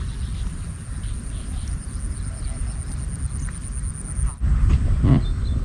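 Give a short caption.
Outdoor ambience at a pond, dominated by wind rumbling on the microphone.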